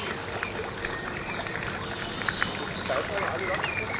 Bayreuth, Deutschland, Eremitage - Eremitage
Little fountain at the "Erimitage Kanalgarten"